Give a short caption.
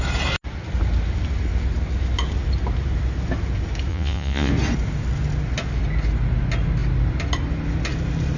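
Steel hand tools clinking and tapping against the steel sprocket and hub of a Komatsu D155A bulldozer's final drive during reassembly, with a steady low machine rumble under the first part.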